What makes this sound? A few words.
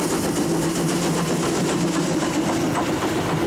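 steam train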